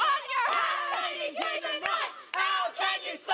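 A crowd of voices shouting and calling out together, with a few sharp hand claps among them.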